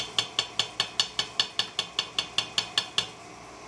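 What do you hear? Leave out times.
A plastic slotted spoon stirring cooked chicken cubes and knocking against the stainless steel inner pot of an Instant Pot, with irregular clunks, some of them leaving a short metallic ring.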